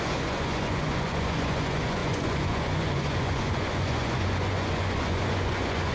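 Steady hiss with a faint low hum beneath it.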